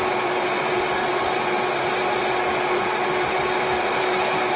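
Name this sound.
blender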